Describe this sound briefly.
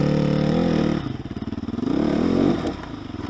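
Dirt bike engine running close at low speed, with several short revs that rise and fall in pitch.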